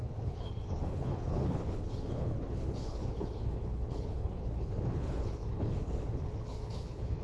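Cabin noise of a Metro Cammell EMU (MLR) electric train running along the track: a steady, bass-heavy rumble from its aging DC traction motors and wheels, with a few faint light ticks.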